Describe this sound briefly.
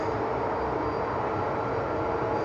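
Metro-Cammell M-Train electric multiple unit running at speed through a tunnel, heard from inside the passenger car: a steady, loud rumble of wheels and running gear.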